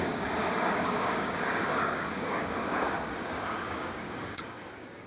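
Airplane flying past: a steady rushing engine noise, loudest at the start and slowly fading away. A short sharp click comes near the end.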